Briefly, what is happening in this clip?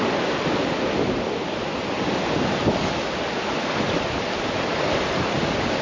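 Surf breaking on the shore with wind buffeting the microphone, a loud, steady rush of noise, in weather that seems to be a typhoon.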